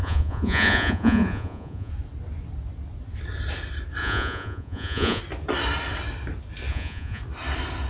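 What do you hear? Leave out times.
A person breathing hard from exertion: quick, heavy, gasping breaths one after another.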